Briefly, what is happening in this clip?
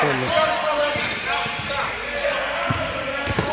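A basketball being dribbled and bouncing on a gym floor during play, over steady background chatter from players and spectators, in a large gym.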